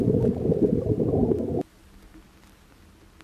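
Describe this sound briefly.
Underwater scuba regulator exhaust bubbles: low, irregular bubbling and rushing heard through the water.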